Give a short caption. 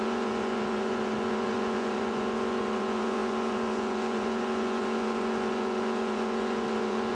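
Motorboat engine running at a steady pitch under load while towing a water skier, heard from aboard the boat.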